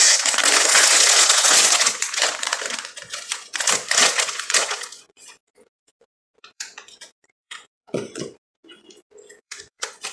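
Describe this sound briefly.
Crunching of potato chips being eaten and the crinkling of foil snack bags being handled.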